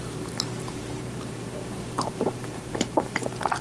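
Close-miked mouth sounds of eating soft fruit pudding: scattered wet smacks and clicks, getting busier and louder about three seconds in.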